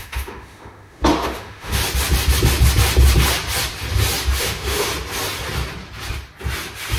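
Rapid back-and-forth rubbing strokes working wax into a painted, paper-covered wooden furniture surface, starting about half a second in and running on in a quick, even scrub until near the end.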